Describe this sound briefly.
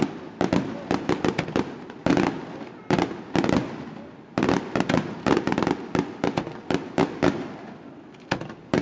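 Aerial fireworks shells launching and bursting in rapid volleys of sharp bangs, with a few short lulls between volleys.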